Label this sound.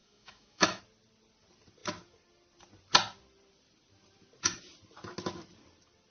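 slime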